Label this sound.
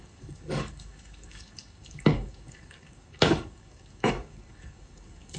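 utensil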